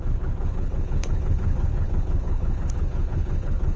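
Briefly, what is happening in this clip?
Fishing boat's engine running steadily with a fast, even low throb.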